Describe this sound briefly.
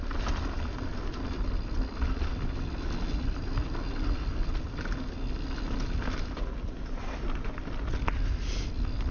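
Mountain bike rolling fast down a dirt singletrack: tyres on packed dirt and leaves, with chain and bike parts rattling over bumps and a deep rumble on the mounted camera's microphone. A thin high buzz comes and goes.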